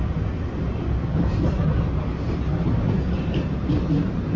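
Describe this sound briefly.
PATH PA5 rapid-transit car running on the rails, heard from inside the car: a steady low rumble of wheels and motors.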